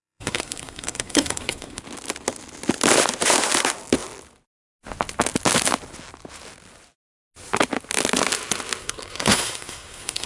Foley Natural Ice Breaking Sequence Stereo
Sequence, Ice Breaking in Iceland.
Gear : Tascam DR-05
break, breaking, crack, cracking, crunch, crush, foley, ice, ice-crack, iceland, natural, scratch, smash, tascam, winter